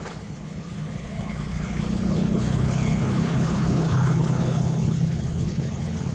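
Engine hum of a passing motor vehicle, low and steady, growing louder about one and a half seconds in and easing off near the end. A short high chirp that falls in pitch sounds once, about two and a half seconds in.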